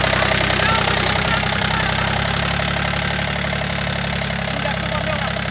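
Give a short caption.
Small farm tractor's diesel engine running steadily while it pulls a wooden plough frame through the field, with men's voices faintly over it.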